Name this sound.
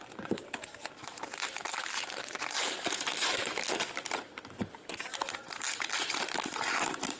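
card pack wrapper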